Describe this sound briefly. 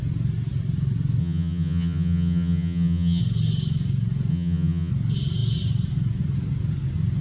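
Outdoor background: a steady low rumble throughout.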